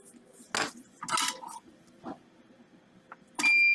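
A few sharp metallic clicks and clinks of small tools on a workbench, about one a second; near the end a louder clink rings on for about half a second.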